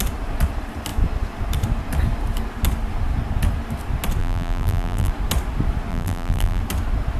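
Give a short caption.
Typing on a computer keyboard.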